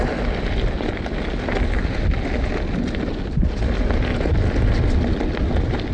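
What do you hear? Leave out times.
Mountain bike riding on a dirt singletrack: wind buffeting the action-camera microphone over the tyres rolling on the trail, with a few sharp knocks from the bike.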